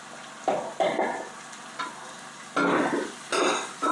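A spoon stirring food in a metal wok: a couple of light knocks about a second in, then a run of scraping strokes roughly every half second from about three seconds in.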